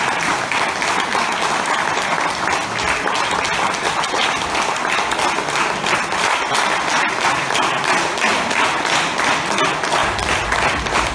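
Audience applauding: dense, steady clapping.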